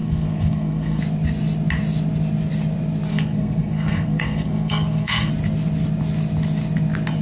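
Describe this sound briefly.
Plastic spoon stirring and scraping a paste of cornstarch and rose water in a stainless steel saucepan, with irregular light clicks and taps against the pan, over a steady low hum.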